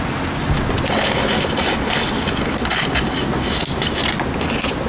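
Paper being handled on a wooden tabletop: a soft knock just after the start, then sheets of vellum and card rustling and crinkling, with a few sharp clicks, the loudest about three and a half seconds in.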